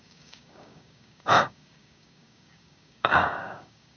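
A man breathing: a quick sharp breath about one and a half seconds in, then a longer sighing breath that starts sharply near the end.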